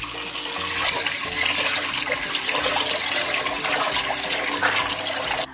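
Tap water pouring into a stainless steel pot of basmati rice in a steel sink while a hand swirls the rice to wash it. The running water is steady and cuts off suddenly near the end.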